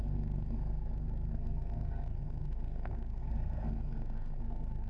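Honda Pioneer 700-4 side-by-side's single-cylinder engine running steadily under load, heard from the driver's seat in the open cab.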